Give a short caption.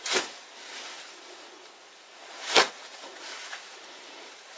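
Oil filter strap wrench being heaved on to unscrew a steel backing plate from a lathe spindle: two short sharp scraping creaks.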